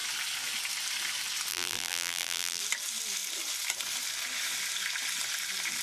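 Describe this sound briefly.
Chopped meat sizzling steadily as it fries in a steel kadai over a wood fire.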